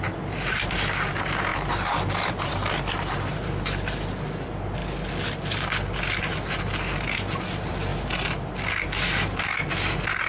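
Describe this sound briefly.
Hand scissors snipping through sheets of printer paper: a run of irregular short cuts with brief pauses between them.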